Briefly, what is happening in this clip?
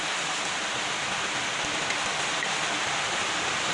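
Heavy rain falling outside, a steady hiss like a storm downpour.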